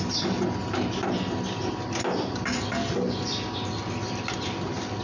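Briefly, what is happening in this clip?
National washing machine motor humming steadily without turning, with intermittent clattering knocks. The owner traces the hum to a burst, burnt-out motor capacitor.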